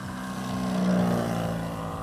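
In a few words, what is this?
model airplane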